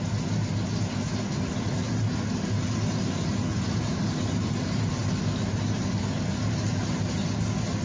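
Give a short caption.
Salter hot air fryer running at 200 °C, its circulating fan giving a steady low hum.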